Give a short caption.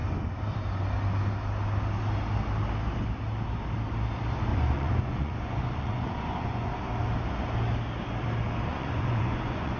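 Cessna Citation X business jet's twin Rolls-Royce AE 3007 turbofans during takeoff.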